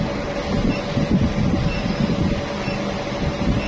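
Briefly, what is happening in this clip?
M-Triangel MT-102 screen-laminating press running through a pressing cycle on a phone display.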